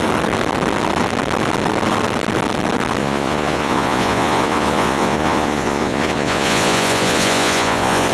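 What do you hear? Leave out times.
Tullio Abbate speedboat running flat out, its engine note steady under the rush of wind on the microphone and water against the hull.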